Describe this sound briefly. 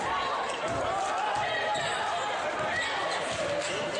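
Basketball bouncing on a hardwood gym floor during live play, a run of short sharp strikes, over steady crowd chatter from the bleachers.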